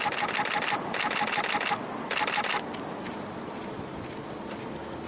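Still-camera shutters firing in rapid bursts, three runs of fast clicks in the first three seconds, then only faint outdoor background.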